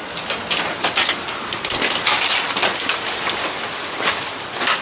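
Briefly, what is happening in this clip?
Footsteps and creaks on a slatted longhouse floor.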